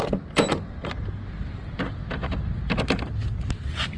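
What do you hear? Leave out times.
A cordless power driver running screws into the plastic control-panel plate of a zero-turn mower, with many sharp clicks and small metal clatters over a steady low hum.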